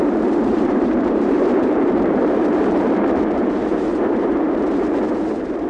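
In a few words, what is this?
train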